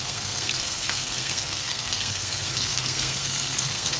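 Keema-stuffed bitter gourds deep-frying in hot oil: a steady, dense sizzle and crackle of bubbling oil.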